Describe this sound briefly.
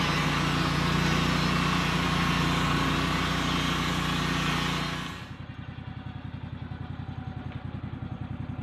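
Lucas Mill swing-blade sawmill: the engine runs throughout while the circular blade cuts through a log.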